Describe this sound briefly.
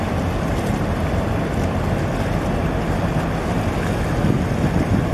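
Steady wind buffeting the microphone over the wash of harbour water, with a low steady hum underneath.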